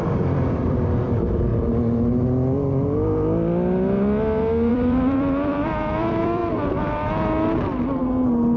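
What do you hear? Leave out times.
Triumph Daytona 675's three-cylinder engine at racing speed, heard on board. Its revs climb and fall away again several times as the bike accelerates out of corners and slows for the next, with a short drop in pitch at each gear change.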